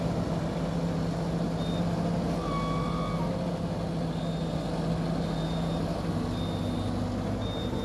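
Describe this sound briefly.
Volvo MC-series skid steer loader's diesel engine running steadily as the machine drives over dirt.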